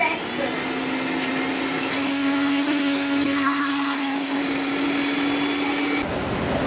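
Electric mixer grinder with a small steel jar running, a steady motor whine with a hum under it. It cuts off suddenly about five and a half seconds in.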